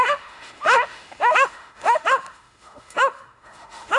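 Shetland sheepdog barking in a run of short, high-pitched barks, about one burst a second, some in quick pairs.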